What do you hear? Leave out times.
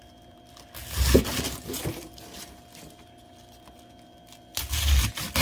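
Chef's knife slicing through a firm head of raw cabbage, crunching as the blade cuts the leaves and knocking on a plastic cutting board. The cuts come in four short bouts with pauses between.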